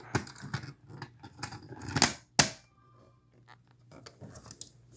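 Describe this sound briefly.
Irregular plastic clicks and knocks from a dual-action fire alarm pull station being handled, its hinged front opened and pushed shut, with keys jangling on a ring at its reset lock.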